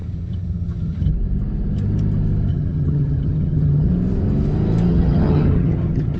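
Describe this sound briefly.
Supercharged 3800 V6 (L67) in a Pontiac Fiero driving.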